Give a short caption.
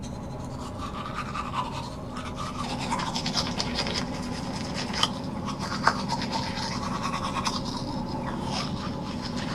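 Manual toothbrush scrubbing teeth, a scratchy brushing sound that comes in several bouts with short pauses between them, over a faint steady hum.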